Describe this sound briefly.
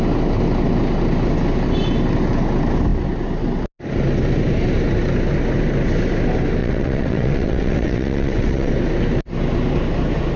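Steady low rumble of a large tour bus's diesel engine idling close by.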